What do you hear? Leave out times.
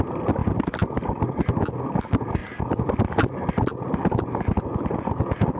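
Cyclocross bike ridden over bumpy grass: the bike and the action camera's mount rattle and knock continuously, with a rush of wind on the microphone.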